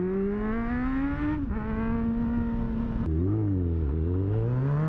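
Motorcycle engine under way, its revs climbing for about a second and a half, then dropping suddenly with an upshift and holding steady. A little past halfway the revs fall away and dip, then climb again near the end as the bike accelerates.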